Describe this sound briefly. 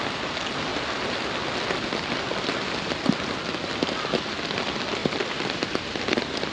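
Steady rain, with many separate drops striking close by in a dense, even ticking.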